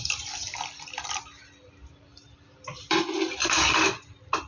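Water poured from a plastic jug into a steel mixer-grinder jar for about a second and a half, followed about three seconds in by a loud, brief burst of handling noise.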